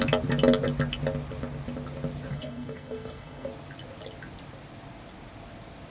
fountain, water, Auvergne, Puy-de-dôme, night, insects
Saint-Pierre-la-Bourlhonne, France, 17 August